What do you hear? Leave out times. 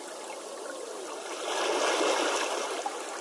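Running water trickling steadily.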